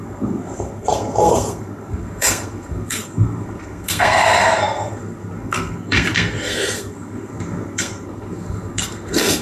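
A person eating with his mouth: scattered sharp lip-smacks and mouth clicks, with a loud breath through the nose about three and a half seconds in and a shorter one near the end.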